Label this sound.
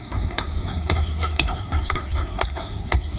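hammer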